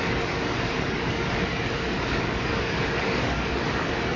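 Steady loud rumbling noise with a constant hum running through it, without let-up.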